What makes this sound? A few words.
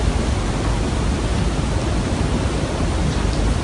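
noise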